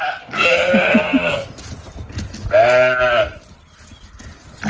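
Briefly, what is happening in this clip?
Sheep bleating: about five long bleats one after another, with short gaps between them.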